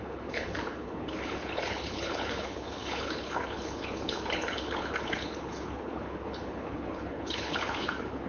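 Water poured from an upturned plastic bottle through the lid opening into a Thermomix's stainless steel mixing bowl: a continuous splashing trickle that surges now and then.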